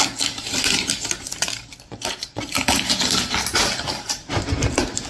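Blue painter's tape being peeled off a painted wooden lantern base and handled: a string of irregular crackles and small clicks.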